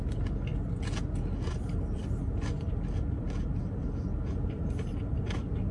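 Biting and chewing a crunchy breaded chicken sandwich with bacon: many short, crisp crackles scattered throughout, over a steady low rumble.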